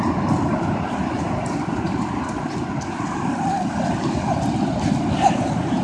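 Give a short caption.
Steady rush of ocean surf breaking, mixed with wind on the microphone.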